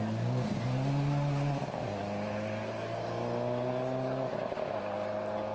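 Subaru Impreza rally car's flat-four engine pulling hard out of a gravel corner, its pitch climbing under throttle and dropping at gear changes about two seconds in and again past four seconds, with gravel spraying from the tyres.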